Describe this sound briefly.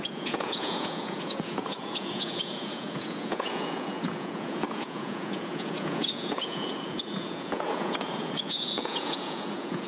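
Tennis rally on an indoor hard court: repeated sharp racket-on-ball strikes and short high squeaks of tennis shoes on the court, over steady crowd noise in the arena.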